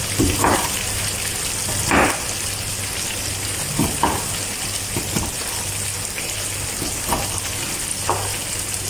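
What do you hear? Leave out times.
Kitchen knife mincing garlic on a wooden cutting board: irregular, fairly quiet knocks of the blade on the wood, over a steady hiss.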